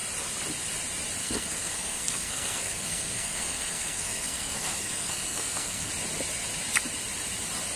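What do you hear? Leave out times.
A steady hiss with faint, scattered clicks and smacks of someone eating rice and meat with their fingers and chewing.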